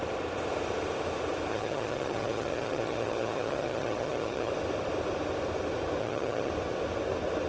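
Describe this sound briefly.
OXO pour-over electric kettle heating water on its base: a steady hiss and rumble of the water coming up toward a boil, growing gradually louder as it heats.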